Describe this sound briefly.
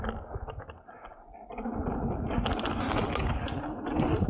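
Mountain bike descending a dirt trail: tyres rolling over loose dirt and gravel, with the bike's parts rattling and knocking over the bumps.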